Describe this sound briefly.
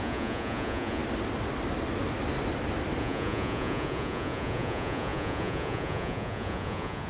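Steady loud rush of a fast mountain river's rapids, an even roar of water with no breaks.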